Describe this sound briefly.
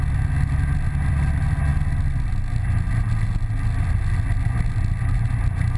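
Polaris 800 twin engine running steadily as the vehicle travels along the trail.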